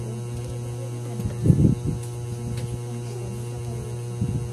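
Steady low electrical hum, with a few soft knocks and rustles of plastic-wrapped goods being handled and dropped into a cardboard box: one about two seconds in and another near the end.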